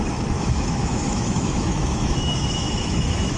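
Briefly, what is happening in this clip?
Steady outdoor background noise: a low, uneven wind rumble on the microphone under a constant hiss.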